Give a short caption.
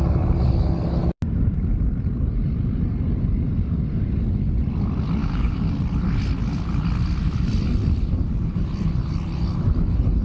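John Deere 7810 tractor's six-cylinder diesel engine running steadily while pulling a spring-tine cultivator.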